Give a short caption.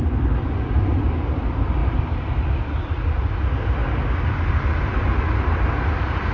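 Boeing 737-800's twin CFM56-7B turbofan engines at takeoff power as the airliner rolls past and climbs away.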